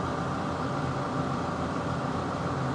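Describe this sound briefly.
Vehicle engine running steadily with a low, even hum, heard from inside its cab.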